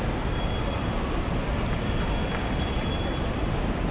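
Steady outdoor background noise, a low rumble with a hiss over it and no distinct events: wind on the microphone mixed with distant traffic.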